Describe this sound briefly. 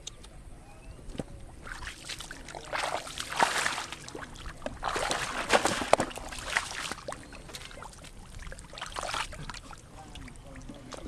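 Hands sloshing and splashing in shallow muddy water in several short bursts, groping through the mud for fish.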